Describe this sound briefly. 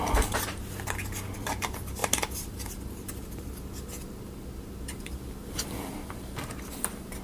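Laser-cut plywood model-kit pieces being handled and pressed together: scattered small clicks, taps and light scraping of wood on wood as parts are fitted, over a faint steady hum.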